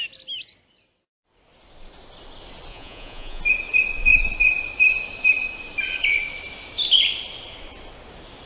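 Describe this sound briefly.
Small songbirds singing in the trees around the nest: short repeated whistled phrases and trills from several birds, over a low rumble.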